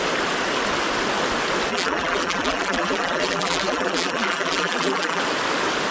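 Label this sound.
river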